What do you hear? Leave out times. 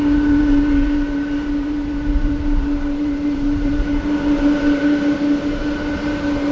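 Jet aircraft engine noise at an airport: a steady droning hum over a low rumble.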